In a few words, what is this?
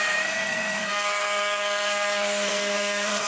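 jigsaw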